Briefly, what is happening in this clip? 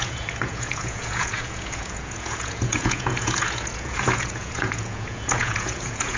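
Raw chicken pieces being mixed and rubbed by hand with spices in a stainless steel bowl: irregular wet squelching and soft clicks.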